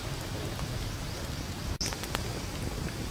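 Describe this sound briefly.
Wood campfire burning with a steady low rush and scattered crackling pops.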